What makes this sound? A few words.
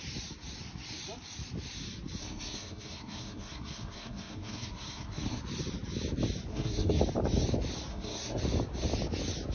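deck brush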